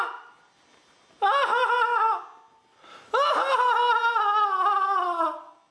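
Laughter in a high-pitched character voice, done by a puppeteer for a turtle puppet: three bouts of rapid 'ha-ha' laughs. The last bout is the longest and slides down in pitch as it trails off.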